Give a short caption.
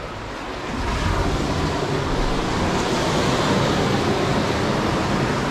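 Surf on a sandy beach.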